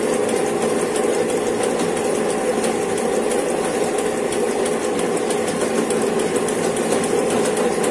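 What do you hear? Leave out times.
Circular linking (kettel) machine running steadily as it links a knitted waistband onto the fabric, with an even hum and a fast fine ticking of the needle stitching.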